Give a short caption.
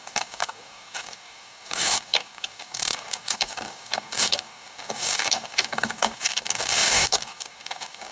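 Metal L brackets and screws clinking and knocking as they are handled against a subwoofer box, with short runs of a cordless drill driving screws into the box.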